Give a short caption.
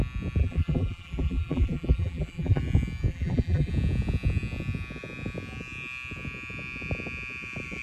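Electric hair clippers buzzing steadily while cutting an undercut at the back of the head.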